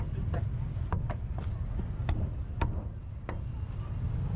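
A heavy meat cleaver chopping roast pork leg on a thick round wooden chopping block: about nine sharp, unevenly spaced chops, over a steady low rumble.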